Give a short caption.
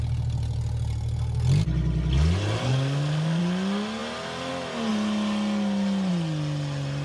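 Straight-piped 4.0 litre straight-six of a 1997 Jeep Cherokee, running low with a quick blip.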